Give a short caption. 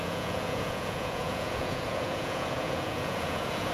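Caterpillar 320C hydraulic excavator's diesel engine running steadily under load while it demolishes a brick house, with crunching and clattering of breaking debris.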